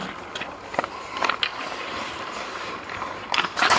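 A Nexus hockey stick blade handling a puck on the ice: sharp clacks of stick on puck and blade scraping the ice, a few single clacks at first and a quick busy run of them near the end as the stick winds up.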